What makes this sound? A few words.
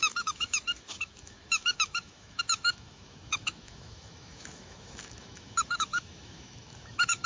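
squeaky toy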